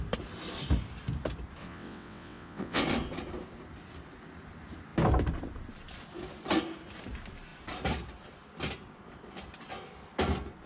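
A series of irregular knocks and clattering thumps, as of hard objects being handled and set down, the loudest about five and a half seconds in.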